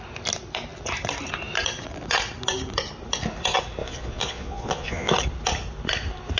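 Short sharp clinks and taps of a utensil against glass bowls, irregular at about two or three a second, as melted chocolate and butter are poured and scraped from a small glass bowl into a large glass mixing bowl.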